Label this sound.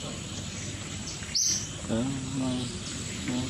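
bird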